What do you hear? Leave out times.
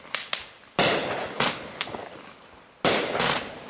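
A 500g consumer firework cake firing shot after shot.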